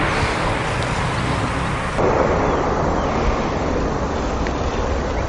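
Steady outdoor background noise: a hiss of wind on the microphone over a low rumble. It shifts in tone about two seconds in.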